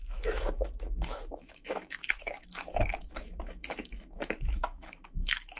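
A person chewing a mouthful of crunchy food, with many sharp, irregular crunches in quick succession.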